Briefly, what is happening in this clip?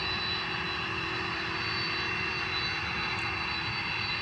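Airplane engines running steadily.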